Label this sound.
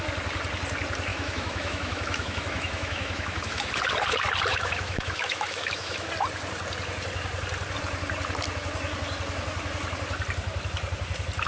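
water splashing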